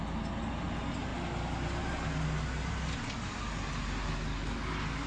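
Mercedes-Benz heavy truck hauling a loaded lowbed trailer drives past, with a steady diesel engine rumble and tyre hiss on wet asphalt that thickens as it draws level.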